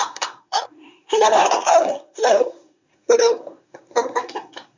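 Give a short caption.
A baby laughing in quick, repeated bursts with short breaths between them.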